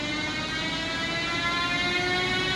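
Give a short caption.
ÖBB Siemens Vectron electric locomotive accelerating out of the station with a freight train. Its electric traction gives a stack of whining tones that rise slowly in pitch and grow louder as it gathers speed.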